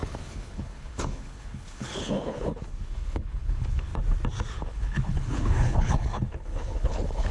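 Low rumbling and rustling of a handheld camera microphone carried along a wet, muddy cave floor, with scattered knocks and clicks of movement, getting louder in the second half.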